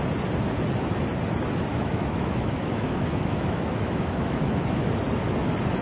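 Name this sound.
water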